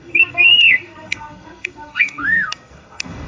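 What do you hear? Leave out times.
A male Asian pied starling (jalak suren) singing. Sharp clicking notes come first.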